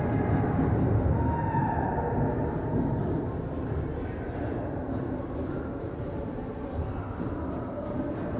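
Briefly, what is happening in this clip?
Ice arena ambience.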